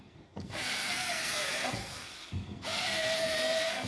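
Screwdriver tip twisted by hand into a plaster-of-Paris false ceiling, boring a hole for a wall plug: two spells of grinding and scraping, each about a second and a half long, with a wavering whine.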